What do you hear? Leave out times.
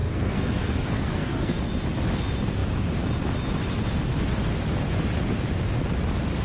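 Steady wind rushing over the microphone of a camera on a moving vehicle, a loud low rumble, with the vehicle's road noise underneath.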